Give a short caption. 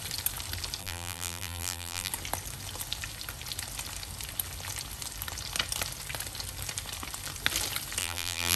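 Eggs sizzling in hot cooking oil in a wok, with a steady crackle.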